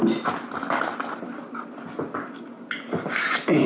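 Hands handling GoPro packaging and accessories on a table: scattered sharp clicks and knocks of hard plastic with rustling between them. A short, louder voice-like sound comes near the end.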